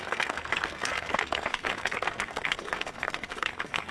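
Audience applauding: dense, irregular hand-clapping from a large crowd.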